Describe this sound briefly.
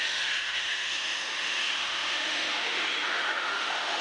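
Several two-stroke Parilla kart engines racing at high revs, their notes overlapping. The pitch falls as the karts brake for the corners and climbs again as they accelerate out, over and over.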